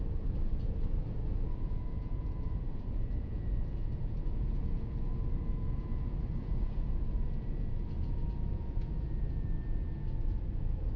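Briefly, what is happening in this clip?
Upper-deck interior noise of a Volvo B9TL Wright Gemini double-decker bus on the move: a steady low rumble from the six-cylinder diesel and the road, with rattles over a bumpy surface and a faint whine slowly drifting in pitch.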